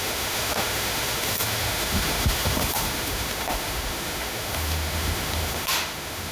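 Dog chewing a dried pig ear, with a handful of separate sharp crunches and clicks spread a second or more apart and a few soft low thumps near the middle.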